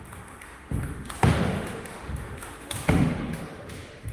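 Table tennis rally: the ball clicks off paddles and table, echoing in the hall, with two loud thuds, about one and a half and three seconds in.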